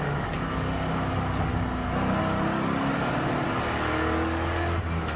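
Camaro race car engine heard from inside the cockpit, running hard with its pitch shifting, rising and falling as the car accelerates and changes gear. A couple of sharp clicks sound near the end.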